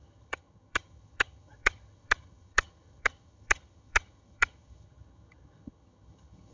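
A wooden stake being driven into the ground with about ten evenly paced blows, about two a second, which stop nearly five seconds in.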